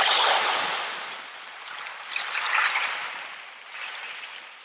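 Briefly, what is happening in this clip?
Small ocean waves breaking and washing up over a beach of shells and shell gravel, a continuous wash of water.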